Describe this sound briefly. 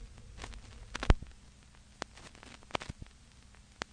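Static crackle: sparse, irregular clicks and pops over a low steady hum.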